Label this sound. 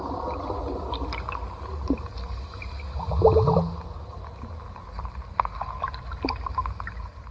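bird; underwater ambience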